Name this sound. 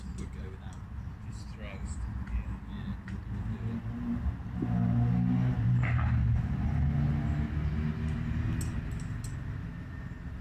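climbing gear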